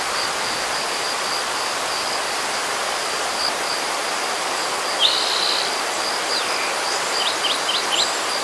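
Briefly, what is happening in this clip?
A steady, high, pulsing insect trill runs throughout, over an even background hiss.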